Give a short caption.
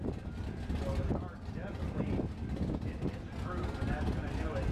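Drag-racing car engine idling with a steady low rumble in the staging lanes, with people talking nearby.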